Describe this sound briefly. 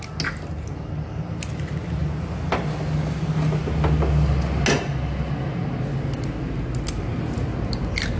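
Eggs being cracked and their shells pulled apart over a plastic jug.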